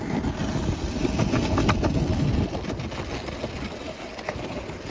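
Longboard wheels rolling over a concrete promenade: a steady rumble with a few sharp clicks, easing a little about halfway through.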